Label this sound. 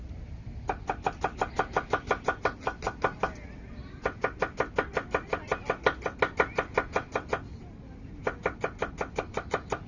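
knife chopping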